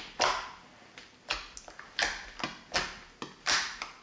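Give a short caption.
Glue-free slime made from dish soap and sugar being squeezed, pressed and stretched in the hands.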